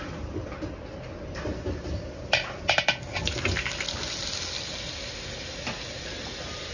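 Two blocks of butter hitting a hot wok: a burst of sharp spattering crackles about two and a half seconds in, then a steady sizzle as the butter melts and foams, over a low steady rumble.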